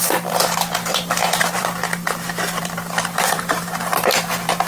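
Packaging of a Pokémon card collection box handled by hand as it is unpacked: scattered crinkles and clicks, the sharpest a little after the start.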